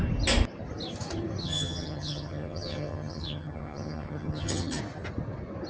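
Small birds chirping again and again, with domestic pigeons giving a few short low coos. In the first moment there is a louder rush of noise that cuts off abruptly under half a second in.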